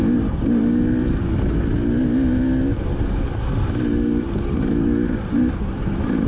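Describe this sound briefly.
KTM 300 XC two-stroke dirt bike engine, ridden on a trail, revving up and falling back again and again as the throttle is worked, with a few brief drops where the throttle is shut.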